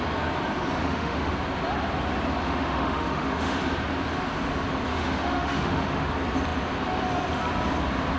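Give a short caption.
Mitsubishi pallet-type inclined moving walkway (autoslope) running at its slow steady speed: an unbroken mechanical hum with a constant low drone from its drive and pallets.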